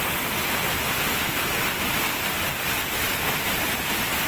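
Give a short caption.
Flooded river in spate after heavy rain: fast, muddy water rushing and churning past the bank in a loud, steady rush.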